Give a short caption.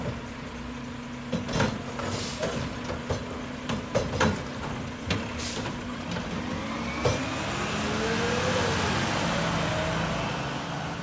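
Diesel engine of a Mack LR garbage truck running at idle while its Heil Curotto-Can arm empties a cart, with repeated knocks and bangs of the cart and hopper.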